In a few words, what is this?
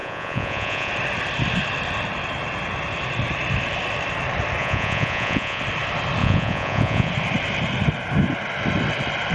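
jet engine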